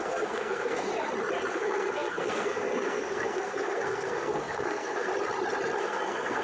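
Garden-scale model Billard railcar running along its track, a steady even hum of motor and wheels.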